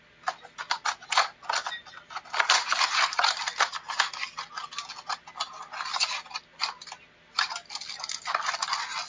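A 2020 Panini Select mega box of trading cards being opened and emptied by hand: a rapid, irregular run of crinkling, rustling and clicking as the cardboard box and its wrapped card packs are handled.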